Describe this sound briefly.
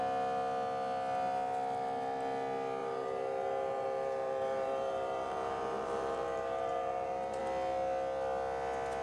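Honda RC213V MotoGP V4 engine running on a test-bench dynamometer, holding a steady high speed.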